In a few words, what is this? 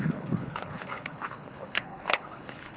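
footsteps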